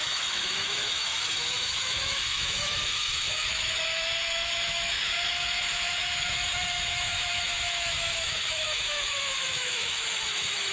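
Zipline trolley pulleys running along a steel cable: a loud rushing hiss with a whine that rises in pitch as the rider picks up speed, holds for a few seconds mid-run, then falls as the trolley slows near the end.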